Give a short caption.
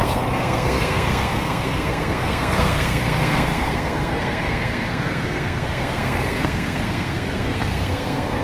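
Street traffic: motorcycles and cars driving past on the road, a steady mix of engine and tyre noise.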